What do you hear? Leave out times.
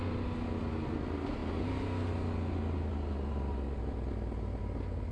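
Yamaha Super Ténéré parallel-twin motorcycle engine running under way, recorded by an onboard action camera, with a heavy low rumble.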